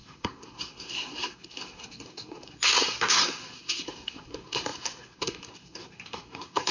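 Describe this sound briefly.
A small prying tool scraping and clicking against the side cover piece inside a Shoei Neotec II helmet as it is worked loose.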